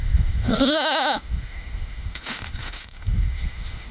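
Young goat bleating once, a single quavering call of well under a second, about a second in. Brief rustling and low bumps follow.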